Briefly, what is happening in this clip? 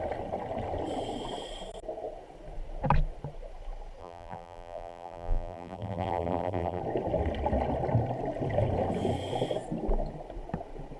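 Scuba diver breathing through a regulator underwater, heard through the camera housing.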